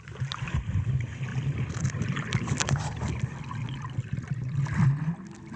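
Muffled underwater sound of swimming-pool water, heard through a submerged camera: a low churning rumble from swimmers moving through the water, with scattered small clicks.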